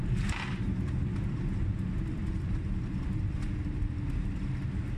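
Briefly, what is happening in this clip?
Boeing 787-8 rolling out on the runway after touchdown, heard inside the cabin over the engine: a loud, steady roar and rumble.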